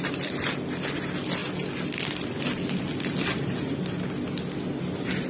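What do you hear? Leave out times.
Crisp, flaky pan-fried katlama flatbread crackling as hands fold it, tear it and pull its layers apart: a scatter of small sharp crackles over a faint steady low hum.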